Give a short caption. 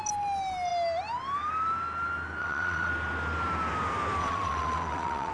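Police siren wailing.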